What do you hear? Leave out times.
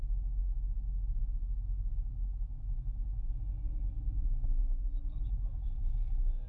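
Car interior noise while driving: a steady low rumble of engine and road, heard from inside the cabin.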